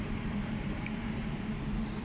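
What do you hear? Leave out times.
Water running from a clear hose into a partly filled plastic bucket as the laser welder's cooling system pumps it out of its water outlet. Under it, a steady hum from the machine's pump and cooling fans.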